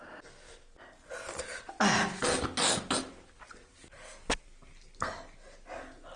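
A man coughing and clearing his throat, a short run of three or four coughs about one and a half seconds in, his mouth burning from very spicy food. A single sharp click follows a couple of seconds later.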